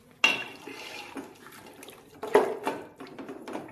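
A spoon stirring wet, spice-coated mutton chops and water in an aluminium pressure cooker, sloshing and scraping with a few sharp knocks against the pot: one about half a second in, one after two and a half seconds, and one at the end.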